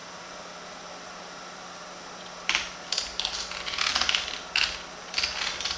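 Typing on a computer keyboard: irregular keystroke clicks that begin about halfway in, after a quiet start, over a faint steady low hum.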